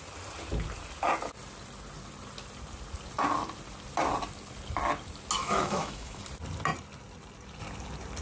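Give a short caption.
Quail pieces being flipped in a speckled nonstick frying pan with a metal spatula: about ten short scrapes and knocks of the spatula against the pan, over a steady sizzle of the frying masala.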